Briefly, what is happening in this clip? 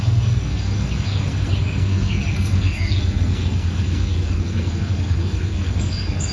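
Songbirds chirping and trilling over a steady low background rumble.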